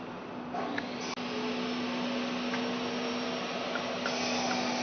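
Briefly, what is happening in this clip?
Hand work on a car's throttle body.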